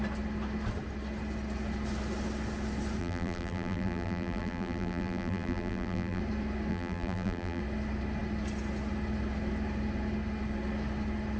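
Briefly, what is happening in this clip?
Hyundai crawler excavator's diesel engine running with a steady, even hum, with a few brief clatters of debris landing in the steel dump truck bed.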